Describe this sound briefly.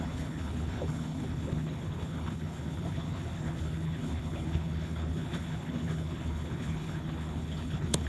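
Boat's outboard motor running steadily at low speed.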